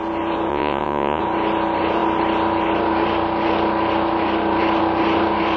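A steady machine drone with a held hum, swelling a little over the first second and easing off near the end.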